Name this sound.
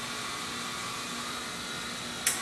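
robot motor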